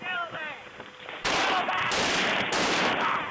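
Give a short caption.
Heavy close-range gunfire, including an AK-47 rifle, so loud that it overloads the recording.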